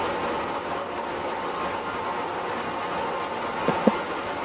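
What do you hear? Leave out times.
Steady, even noise of running machinery in a container ship's engine room.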